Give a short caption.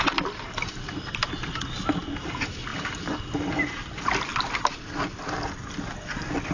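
Water splashing and dripping around a small boat as it is paddled, with repeated knocks and clicks of gear against the hull.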